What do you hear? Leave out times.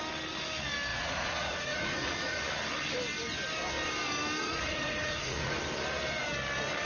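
Nitro-powered Compass 3D Plus RC helicopter flying aerobatics: its glow engine and rotor blades run at a high whine whose pitch rises and falls again and again as the load and speed change.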